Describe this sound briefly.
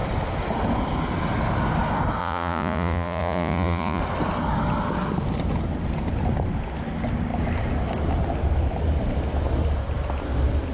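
Wind buffeting the microphone over a steady rumble of tyres rolling on gravel as a motorcycle is towed behind a car.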